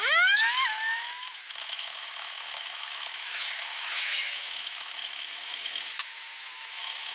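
Small hand file rasping on the aluminium crankcase at the boost port in uneven strokes, metal scraping on metal, while the port is opened out to match the cylinder gasket. A brief rising squeal comes near the start, and a single sharp click about six seconds in.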